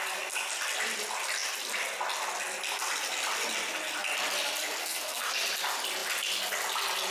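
Thin jet of water from a small fountain falling into a plastic basin, a steady splashing trickle.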